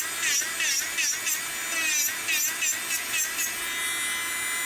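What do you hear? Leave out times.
Electric nail file (e-file) running at 35,000 RPM, its small motor giving a steady high whine as a white bit files the coating off fingernails in short repeated passes.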